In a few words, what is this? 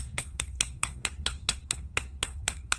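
paintbrush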